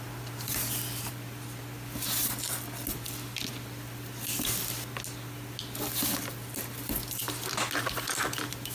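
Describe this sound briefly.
Double-sided tear-and-tape pulled off its roll and torn several times in short rasps, with small taps and rustles of tape and card on a cutting mat.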